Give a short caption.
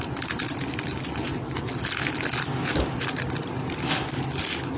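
Clear plastic packaging crinkling and rustling in irregular crackles as it is handled and pulled open.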